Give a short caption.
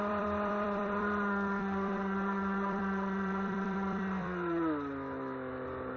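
Small RC boat motor running steadily under the load of towing another boat on a line, a whine with several overtones that drops in pitch just as it starts.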